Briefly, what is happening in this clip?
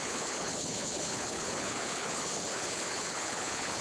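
Zipline trolley running along the cable at speed: a steady high whine from the pulley wheels over the rush of wind on the microphone.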